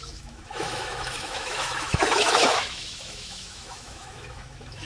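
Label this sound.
ocean waves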